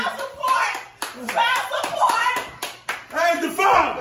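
Excited voices exclaiming over each other, broken by several sharp hand claps.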